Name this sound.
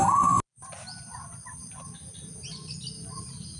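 air rifle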